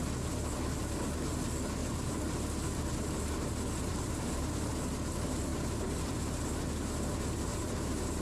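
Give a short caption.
Grinder-mixer running steadily, its unloading auger pouring ground feed into a hog feeder, with a constant low hum of the machine's drive.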